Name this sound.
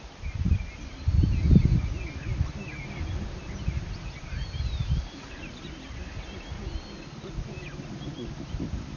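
lion cub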